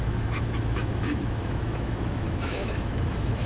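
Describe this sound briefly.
Steady low rumble of a bus's engine and road noise as heard inside the cabin.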